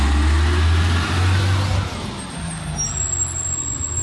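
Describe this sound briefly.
Garbage truck's diesel engine running while its automated side-loader arm grabs, lifts and dumps a green-waste cart, with knocks of the cart and bin and hisses of air.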